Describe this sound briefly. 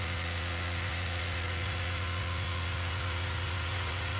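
Hot air rework station running with a steady, even hum, blowing hot air onto an iPhone SIM card reader to melt the solder and free it from the logic board.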